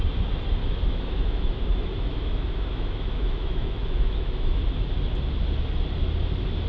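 Norfolk Southern freight train's diesel locomotive engines working under power as the train approaches, a steady low rumble with no horn.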